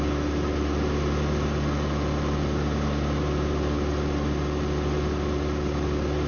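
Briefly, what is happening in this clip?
Light airplane's engine and propeller running steadily in flight, heard from inside the cabin as a constant hum with a few fixed low tones that do not change.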